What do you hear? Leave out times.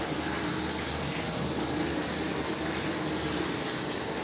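Plastering machine's spray lance hissing steadily as compressed air blows wet gypsum plaster onto a wall, with the machine's pump running under it.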